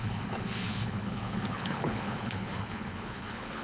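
Steady road noise of a car being driven: a low engine and tyre rumble under an even high hiss, with a faint click about two seconds in.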